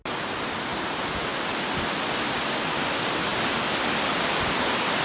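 Creek water rushing over rocks and through rapids, a steady even hiss, running fast after rain.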